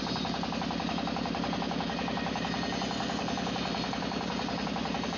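Sawmill band saw running steadily with a fast, even pulsing, sawing a mahogany beam.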